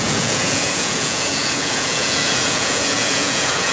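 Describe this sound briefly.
Freight train cars rolling past close by: a steady rumble with the clatter of wheels on the rails, as tank cars give way to intermodal cars loaded with containers and trailers.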